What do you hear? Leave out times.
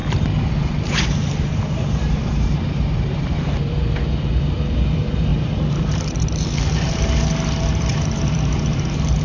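Steady low engine rumble.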